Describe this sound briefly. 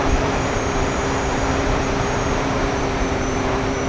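Parkzone F4F Wildcat RC plane's electric motor and propeller running steadily in flight, heard from a camera taped to the airframe.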